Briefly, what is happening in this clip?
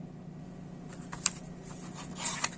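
Pages of a glossy CD booklet being turned by hand: two short runs of paper rustling and light taps.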